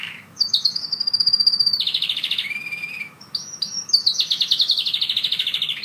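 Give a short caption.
Yellow domestic canary singing from its cage.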